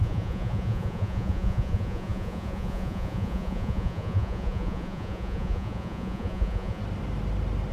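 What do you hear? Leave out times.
Steady low engine and road rumble heard inside a moving vehicle's cabin, with a faint steady hum over it.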